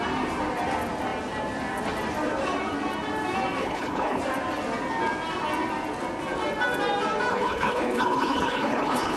Levent metro station, a week of transit, monday morning - Levent metro station, a week of transit, wednesday afternoon
As sounds go by... will tomorrow be like today?